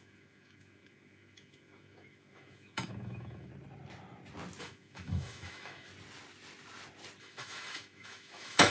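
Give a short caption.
Kitchen knife chopping fresh coriander and parsley on a wooden cutting board: irregular clusters of sharp knocks as the blade strikes the board.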